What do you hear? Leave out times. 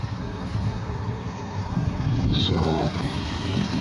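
Road traffic noise.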